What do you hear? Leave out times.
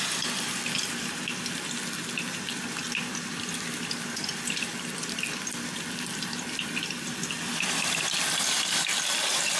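Food frying in a pan, crackling and sizzling with sharp pops.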